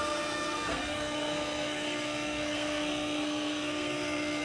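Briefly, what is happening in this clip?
Hydraulic power unit of a vertical used-clothes baler running steadily: a constant electric-motor and pump hum at several fixed pitches.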